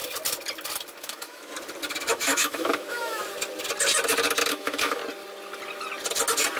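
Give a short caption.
Wooden boards being handled and fitted onto a steel-framed mezzanine floor: irregular knocks, scrapes and creaks of wood against wood and metal.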